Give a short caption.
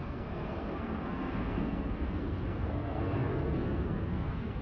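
Airbus A320-200 twin-engine jet departing: a whine rising in pitch as the engines spool up to takeoff thrust.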